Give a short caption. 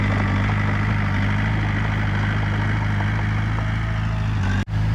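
Komatsu D20 bulldozer's diesel engine running steadily.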